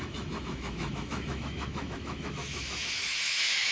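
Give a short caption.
LMS Jubilee class 4-6-0 steam locomotive 45596 Bahamas and its train. There is first a steady rumble of rolling coaches.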